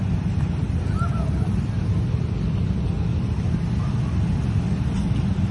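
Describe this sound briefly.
Wind buffeting the microphone: a steady, loud low rumble with no pitch, starting abruptly at a cut.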